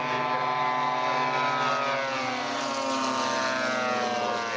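Engines of several large radio-controlled WW2 warbird models flying together: overlapping propeller drones whose pitches slowly fall as the planes pass, with one model coming by low.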